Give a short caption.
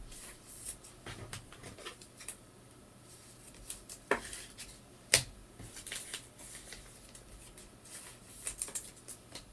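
Light handling noises: sparse, faint clicks and taps with soft rustling, as trading cards in plastic holders are moved about on a desk.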